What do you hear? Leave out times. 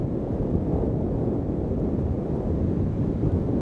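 Sea surf breaking along the beach, mixed with wind buffeting the microphone.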